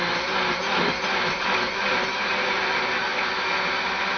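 Countertop blender motor running steadily, blending avocado and milk into a thick drink.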